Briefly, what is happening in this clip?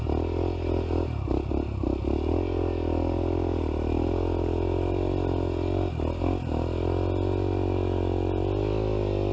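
Dirt bike engine running throughout, revving up and down as the bike is ridden over the trail, with a few short knocks along the way.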